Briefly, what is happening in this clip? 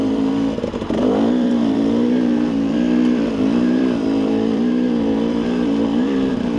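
KTM 300 two-stroke dirt bike engine revving up and down continually as the throttle is opened and closed on rough trail.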